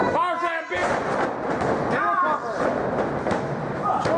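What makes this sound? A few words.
wrestling slam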